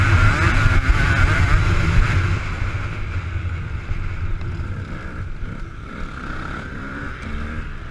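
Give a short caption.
KTM 200 EXC two-stroke enduro engine revving hard and easing off over and over as the bike is ridden around a dirt track, heard from a helmet-mounted camera.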